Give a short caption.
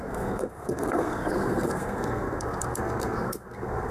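Small metal tool pieces (socket, U-joint, adapter and extensions) clicking and scraping as they are fitted together by hand, over a steady low rumble.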